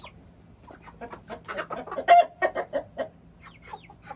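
Chickens clucking around their feed, short quick calls throughout, with a dense burst of louder calls in the middle, loudest about halfway through.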